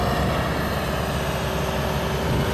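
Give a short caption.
Tractor diesel engines running under load in the mud.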